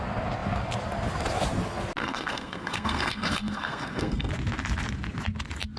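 A car tyre rolling slowly over rough asphalt, then several sharp pops as it bursts laundry detergent pods, three close together about three seconds in and a few more snaps near the end.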